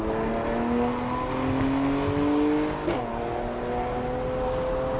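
Mercedes-AMG C43 engine heard from inside the cabin under acceleration, its pitch climbing steadily, then dropping sharply with a short click at an upshift about three seconds in before climbing again more slowly. The engine is not yet warmed up.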